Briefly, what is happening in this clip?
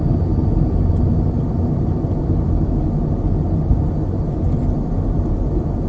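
Dash 8 Q400 turboprop's landing rollout heard from the cockpit: a low rumble of engines, propellers and wheels on the runway with a steady low hum.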